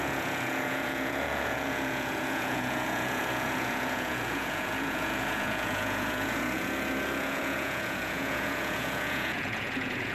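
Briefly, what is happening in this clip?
Tohatsu 25 hp outboard motor running with its cowling off in a test tank, the propeller churning the water.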